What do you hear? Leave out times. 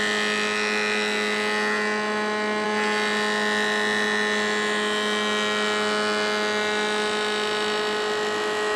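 Spindle moulder running with a large 100 mm profile cutter, a steady pitched hum, as a curved laminated poplar cornice is fed by hand past the cutter.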